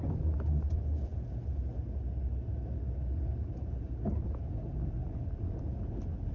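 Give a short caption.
Concrete mixer truck's diesel engine running with road noise as it drives, a steady low rumble.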